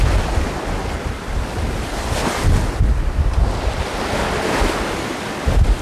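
Sea waves washing and wind buffeting the microphone, the water swelling louder about two and a half seconds in and again about four and a half seconds in.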